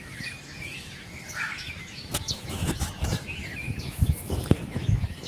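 Birds chirping here and there, short high calls over a faint outdoor background hiss, with a few light clicks.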